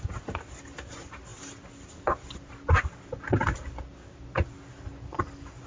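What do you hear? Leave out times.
A few scattered light clicks and knocks over a quiet room with a faint steady hum.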